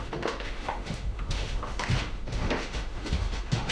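A run of short knocks and clatter, like dishes and utensils being handled on a kitchen counter, over a steady low hum.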